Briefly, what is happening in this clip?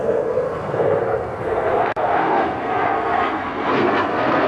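Jet noise from the single turbofan engine of a HAL Tejas fighter making a display pass, a loud rushing roar.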